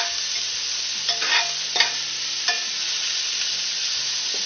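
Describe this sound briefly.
Diced onion, bell pepper and celery sautéing in hot olive oil in a metal pot, sizzling steadily while a metal spoon stirs them and clinks and scrapes against the pan.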